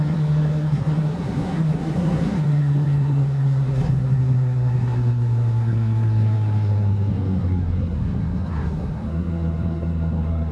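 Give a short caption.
1997 VW Jetta GL's 2.0-litre four-cylinder engine heard from inside the cabin under hard throttle at high revs.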